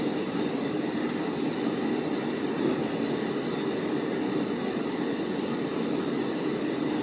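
Steady low rumbling room noise, with a few faint clicks.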